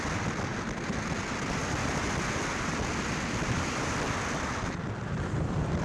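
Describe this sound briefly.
Heavy wind noise buffeting a microphone on the outside of a Mazda Miata's door at speed, with the car's four-cylinder engine and tyres underneath.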